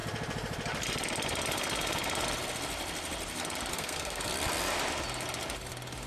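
Stihl SR 420 mist blower's two-stroke engine running, revved up to high speed about a second in and held there, then dropping back to a lower speed near the end.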